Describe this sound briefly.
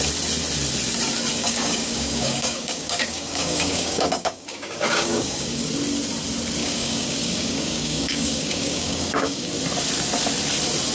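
Onions, garlic and meat sizzling in hot oil in an aluminium wok, with a metal spatula scraping and clinking against the pan as the food is stirred. The sizzle dips briefly a few times.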